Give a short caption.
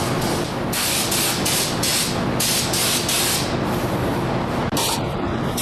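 Air-powered undercoating spray gun hissing in repeated bursts as it sprays Fluid Film oil rust-proofing onto a truck's front suspension, the trigger pulled on and off several times. A steady low hum runs underneath.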